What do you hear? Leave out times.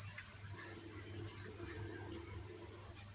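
Steady high-pitched drone of insects.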